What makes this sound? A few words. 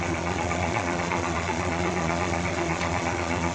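sound effect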